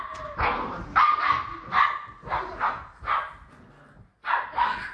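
Standard poodle puppies barking: a quick series of short barks, about eight in all, with a brief pause a little before the end.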